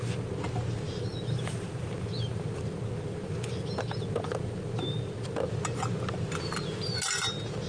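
Metal camp cookware being handled: a few light knocks and clicks, then a brief, louder clatter of a steel mug against the pot near the end, over a steady low hum. A small bird chirps now and then.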